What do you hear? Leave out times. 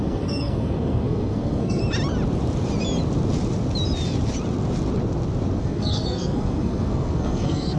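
Wind buffeting the microphone over breaking surf, with gulls flying overhead and giving short, high calls in scattered bursts.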